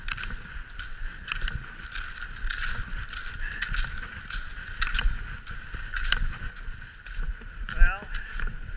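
Skate skis and poles working on groomed snow: a rhythmic stroke about every second and a quarter over a steady gliding hiss, with a short squeak near the end.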